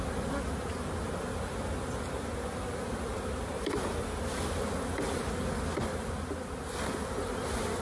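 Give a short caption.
Swarm of disturbed honeybees buzzing steadily as they are shaken off old brood frames into a new brood box during a shook swarm.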